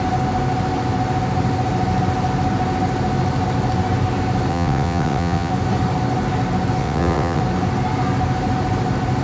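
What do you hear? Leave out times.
Steady hum and hiss of an induction cooktop running under a skillet of frying chicken breasts, with a constant high whine.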